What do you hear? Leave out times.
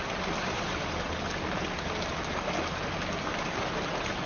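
Steady rain falling: an even hiss with a fine patter of individual drops, unchanging throughout.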